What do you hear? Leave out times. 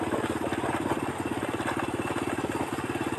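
An engine idling nearby, a fast, even putter that holds steady.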